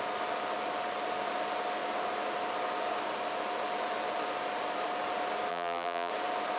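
A steady, even hiss with a faint constant high hum, unchanging throughout.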